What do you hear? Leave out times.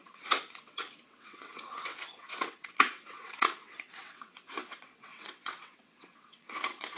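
Crunching and chewing of candy-shelled Reese's Pieces, close to the microphone.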